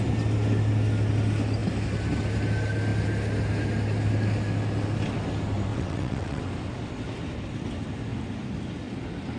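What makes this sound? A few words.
train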